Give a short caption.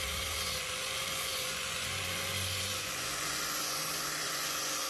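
Electric angle grinder with a sanding disc running and sanding a rosewood axe handle: a steady motor whine over the hiss of abrasive on wood.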